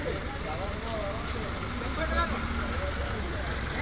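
People talking at a distance over a steady low rumble.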